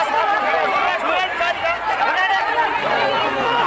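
A crowd of men shouting and talking over one another, many raised voices at once in an agitated street scuffle.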